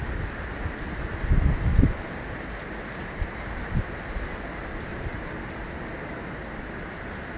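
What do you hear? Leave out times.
Steady rain pouring, an even hiss of drops on surfaces.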